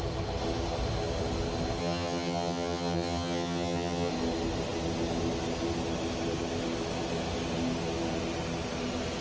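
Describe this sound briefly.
ATR 72-600 turboprop heard from inside the cockpit during the landing rollout: a heavy rumble of engines and wheels on the runway that eases as the aircraft slows.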